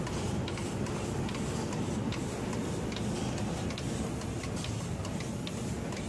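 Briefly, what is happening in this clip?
Automatic cabinet-door spray-painting machine running: a steady mechanical din with a hiss of air and spray and a fast, irregular ticking.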